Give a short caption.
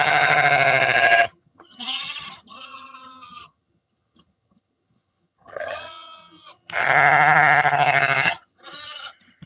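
A flock of small livestock bleating, many animals calling one after another. Short, thinner calls come between about five long, loud, harsh bleats.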